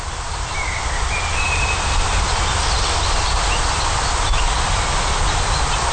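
Outdoor ambience: a few faint, short bird chirps over a steady low rumble and hiss.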